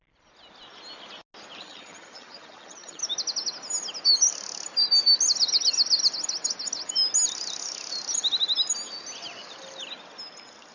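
Songbirds singing in rapid, repeated high trills and chirps over a steady outdoor hiss. The sound fades in about half a second in and is loudest through the middle.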